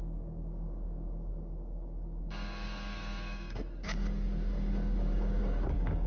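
Steady low electrical mains hum, with a harsh buzzing tone for about a second some two and a half seconds in and two sharp clicks later on.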